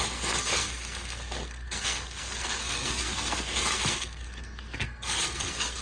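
Irregular rustling and crinkling of items and packaging being handled, with small clicks and knocks.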